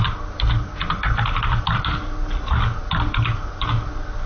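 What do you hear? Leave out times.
Typing on a computer keyboard: fairly faint runs of quick keystrokes with short pauses between them, over a low steady hum.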